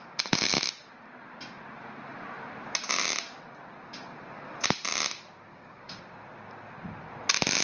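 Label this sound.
welding arc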